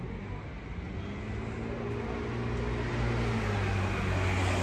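A motor vehicle's engine running close by, its hum growing louder over the last few seconds as it draws near.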